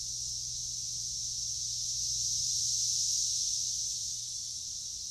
Soundscapes > Nature
Cicadas: Small Creek
Brood XIV of 17 year cicadas emerged on 19 May 2025 in the Bluegrass region of central Kentucky, USA. It was a few days before they began singing. Over the course of about 2 weeks, the singing increased, and was at its peak in the afternoons. At first each insect was swelling at his own rate, but over the course of several days, the swelling became synchronized. This recording was made on 4 June 2025, beginning at 16:29 in a wooded area near a small creek. Temperature was about 30.5 degrees Celsius. Very little wind. In addition tot he cicadas, you may hear a distant lawn mower, an occasional flyby of a single engine prop plane, ands occasional birds- a woodpecker and a mourning dove. Microphone was a Joesphson C700S. MS output was encoded to LR stereo in post. Field recorder was a Sound Devices MixPre 10-2.
field-recording, insects, MS-recording, nature, summer